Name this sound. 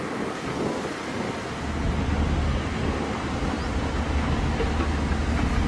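excavator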